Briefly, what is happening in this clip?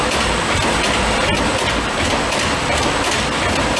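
Shrink-wrap packaging machine with a flighted infeed and film sealer running continuously, its conveyors and sealing mechanism clattering with dense rapid clicks.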